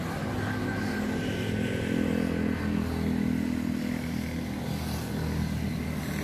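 A motor vehicle engine running steadily, its pitch wavering slightly and growing a little louder about two to three seconds in.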